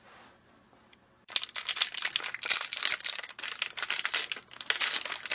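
Foil packaging of an inkjet ink cartridge being torn open and crinkled by hand. It is a rapid, irregular crackling that starts about one and a half seconds in.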